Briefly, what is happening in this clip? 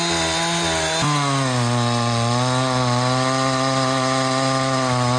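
Power saw running and cutting wood, a steady motor hum whose pitch dips briefly now and then.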